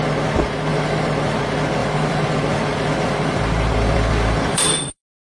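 Countertop electric oven running with a steady hum, then its mechanical timer bell dings once about four and a half seconds in. Near the end comes a short clatter as the plate is handled on the oven's wire rack.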